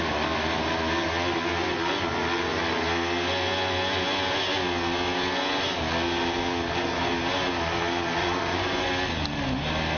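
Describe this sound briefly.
Kart cross buggy's Honda CB500 motorcycle engine, heard from inside the cockpit while racing, revving up and dropping back again and again as the throttle is worked.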